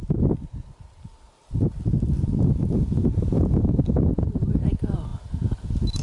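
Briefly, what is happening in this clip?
Strong wind buffeting the microphone in loud, rumbling gusts that drop out briefly a few times.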